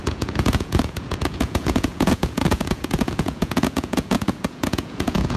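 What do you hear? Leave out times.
Fireworks display: a dense, unbroken barrage of bangs and crackles from aerial shells bursting overhead.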